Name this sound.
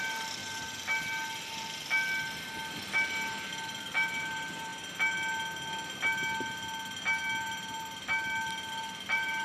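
train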